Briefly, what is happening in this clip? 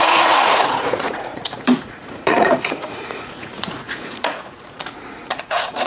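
Ratchet with a 10 mm socket on a long extension working out the oil filter housing bolts.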